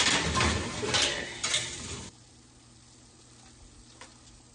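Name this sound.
oven door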